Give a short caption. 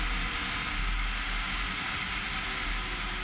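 Arctic Cat Crossfire 1000 snowmobile's two-stroke twin engine running at speed, its note rising and falling with the throttle, under a steady rushing hiss on a helmet-mounted microphone.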